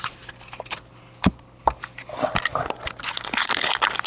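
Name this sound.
card pack wrapper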